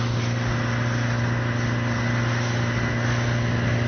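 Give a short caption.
Motorboat engine running steadily under way, a constant low hum.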